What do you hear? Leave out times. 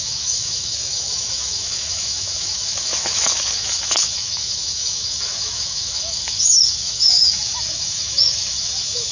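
Insects droning steadily at a high pitch.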